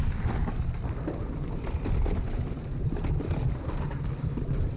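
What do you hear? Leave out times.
Mountain bike riding fast down a dirt singletrack: tyres rolling over dirt and roots with frequent rattles and knocks from the bike over bumps, under a heavy rumble of wind on the microphone.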